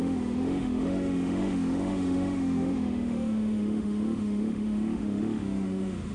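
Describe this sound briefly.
ATV engine running hard under throttle, its pitch rising and falling with the revs.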